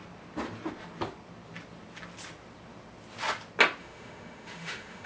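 About half a dozen separate sharp knocks and clicks from hands handling parts and plastic bodywork on an ATV, the loudest about three and a half seconds in.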